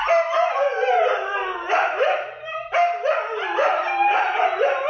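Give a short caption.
Two Siberian huskies howling together, their overlapping calls gliding up and down without a break.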